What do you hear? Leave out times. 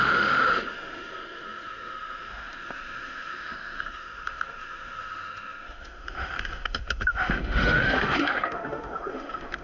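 Scuba diver breathing through a regulator underwater.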